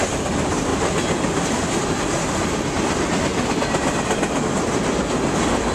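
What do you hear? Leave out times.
Mixed freight cars (covered hoppers, boxcars, tank cars) rolling past: a loud, steady rumble of steel wheels on rail, with a continual clickety-clack as the wheels cross the rail joints.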